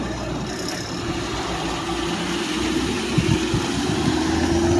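Police SUV's engine running as it pulls away slowly, its engine note rising steadily, with a short knock right at the start.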